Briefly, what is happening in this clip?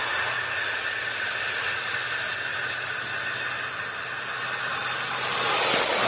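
Diesel locomotive hauling a passenger train as it approaches.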